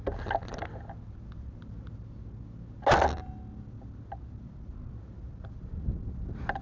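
A single sharp airsoft gun shot about halfway through, with a brief ring after it. Fainter clicks and rustles come before and after it.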